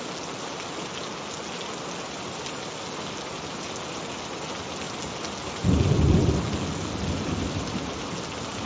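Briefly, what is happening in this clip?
Steady rain falling.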